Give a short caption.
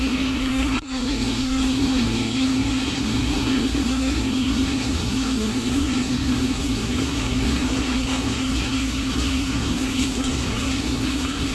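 Steady machine hum: one constant low tone over an even drone, unchanging throughout, like a motor running.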